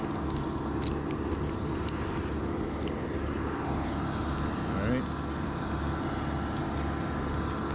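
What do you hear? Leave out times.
A steady, unchanging engine hum runs throughout, with scattered light clicks and clinks over it.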